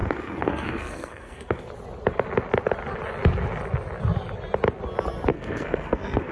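Aerial fireworks going off: an uneven series of sharp bangs and crackles from bursting shells, several close together in some moments.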